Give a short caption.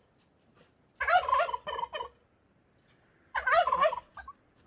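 Turkey gobbling: six loud gobbles.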